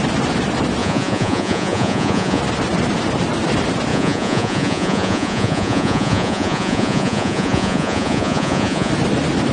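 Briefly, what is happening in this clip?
A waterfall and the cascades below it: water falling and rushing over rocks in a steady, even rush with no breaks.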